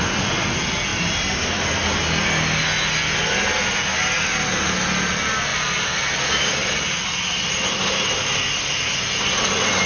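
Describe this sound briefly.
Belt-driven tempe and cracker slicing machine running, its flywheel and blade turning with a steady hum as it cuts thin slices.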